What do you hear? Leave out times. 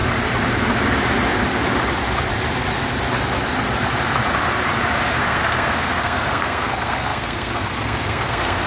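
Heavy rain pouring steadily onto a flooded road and pavement, a continuous hiss of drops hitting standing water.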